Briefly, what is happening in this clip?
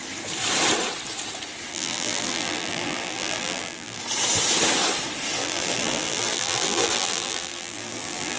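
Small waves of the Sea of Azov breaking and washing up a sandy shore.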